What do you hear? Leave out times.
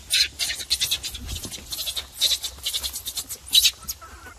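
Dry leaves and grass crunching and rustling underfoot as someone walks through undergrowth.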